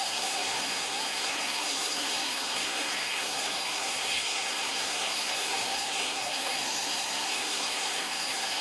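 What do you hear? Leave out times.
Router table running with a small roundover bit rounding the edges of film-faced plywood parts to a 2 mm radius: a steady high whine over the cutting noise.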